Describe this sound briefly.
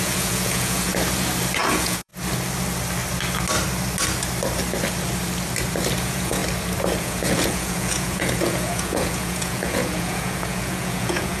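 Diced potatoes being scooped out of hot oil in a wok with a wire-mesh strainer and wooden spatula: scattered clicks and knocks of the utensils against the pan, over a steady background of frying.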